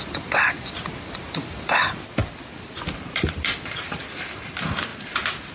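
A beatbox drum beat played back faintly through earphones held up to a microphone: scattered breathy hisses, sharp clicks and a few soft thumps.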